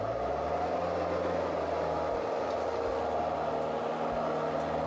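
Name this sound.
boom lift engine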